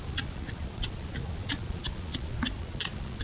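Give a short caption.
Coyote crunching on deer bones.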